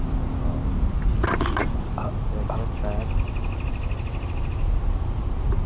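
Handling of a spinning rod and reel: a few sharp clicks about one and a half seconds in, then a fast, even run of light ticks lasting about two seconds. A low wind rumble on the microphone runs underneath.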